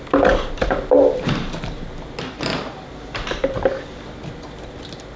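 Chunks of cauliflower core dropped by hand into a Vitamix 64-ounce low-profile blender container, making a few light knocks against the plastic jar. The loudest comes about a second in, with fainter taps later.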